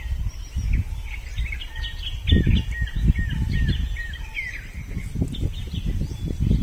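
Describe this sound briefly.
Small birds chirping over and over in a rural outdoor setting, with intermittent low rumbling surges that come and go throughout.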